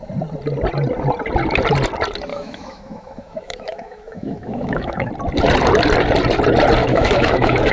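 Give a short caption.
Scuba regulator exhaust bubbles heard underwater.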